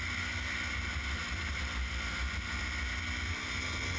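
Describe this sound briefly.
Racing kart engine heard onboard at close range, running hard through a lap: its pitch drops as it slows for corners and climbs again on the straights, several times.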